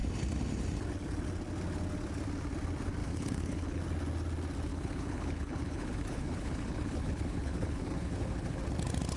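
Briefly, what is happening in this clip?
Harley-Davidson V-twin motorcycle engines running steadily as a group of bikes rides along together, heard from one of the motorcycles in the pack.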